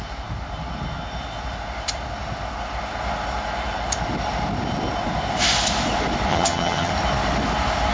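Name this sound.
freight train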